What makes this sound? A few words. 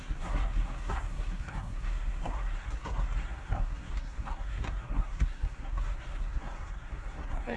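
footsteps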